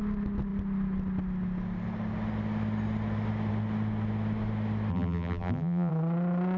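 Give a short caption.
Nissan 350Z's VQ35DE V6 through a Japspeed K1 cat-back exhaust and Y-pipe, heard right at the tailpipe.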